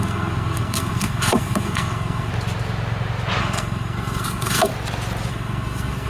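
A knife cutting through an apple and knocking against a woven bamboo tray: several sharp cuts, the loudest about one and a half and four and a half seconds in, over a faint steady low hum.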